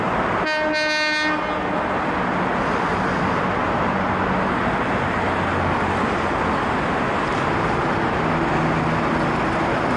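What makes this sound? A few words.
electric train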